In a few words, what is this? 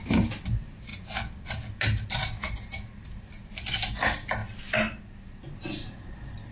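spatula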